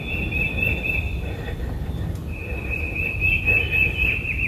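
A high, steady trill lasting about two seconds, then a second, longer one starting about two and a half seconds in, from a small wild animal, over low background rumble.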